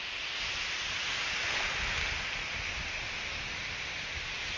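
Ocean surf breaking and washing through the shallows: a steady rushing hiss that swells and eases a little.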